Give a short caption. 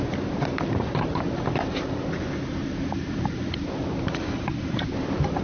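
Handling noise from the camera being carried and moved by hand.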